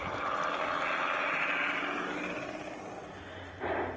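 G-scale model railbus running past on garden-railway track: a rushing rumble of wheels on rail and motor hum that swells to its loudest about a second in, then fades.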